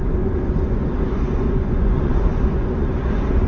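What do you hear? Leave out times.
Steady low rumble of engine and road noise inside a moving car.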